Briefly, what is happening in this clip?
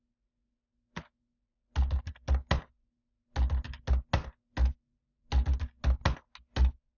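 Computer keyboard typing in short bursts of a few quick keystrokes each, with pauses between the bursts, as numbers are entered.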